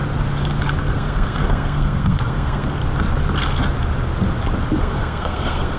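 Small waves lapping against a plastic fishing kayak in the wind, with a few light clicks from handling a spinning rod and reel during a lure retrieve.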